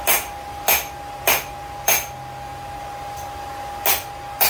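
Hand hammer tapping a hot, thin steel disc over a ring on the anvil, dishing it into a small cup: four ringing strikes about half a second apart, a pause of about two seconds, then two more near the end. A steady hum with a constant tone runs underneath.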